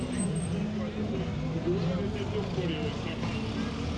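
Busy city street: people talking close by over a steady background of road traffic.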